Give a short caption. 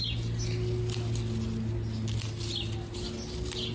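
Scissors snipping through stems of flowering choy sum.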